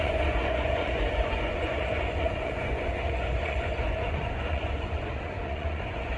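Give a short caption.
A New York City subway train running away along the tracks: its steady wheel-on-rail noise slowly fades as it recedes.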